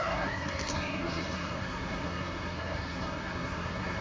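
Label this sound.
machine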